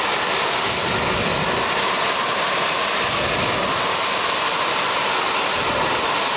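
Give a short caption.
Crude oil escaping as gas under pressure from a ruptured oil pipeline: a loud, steady hiss of the jetting leak.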